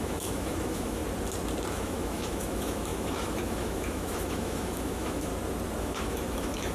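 A person chewing a bite of fried vegetable sambusa close to the microphone: a few scattered, sharp crunches and mouth clicks from the pastry shell over a steady low hum.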